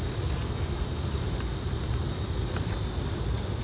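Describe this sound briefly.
Steady chorus of insects.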